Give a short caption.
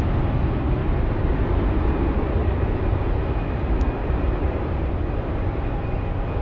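Southwest Airlines Boeing 737 jet engines at takeoff power on its takeoff roll: a steady low rumble.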